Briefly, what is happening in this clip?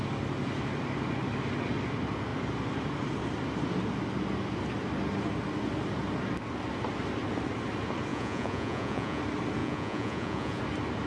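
Engine running steadily: a constant low drone with a steady hum that holds throughout.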